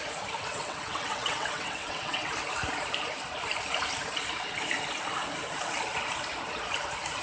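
Shallow stream rapids: water rushing and splashing over rocks close by, a steady churning rush.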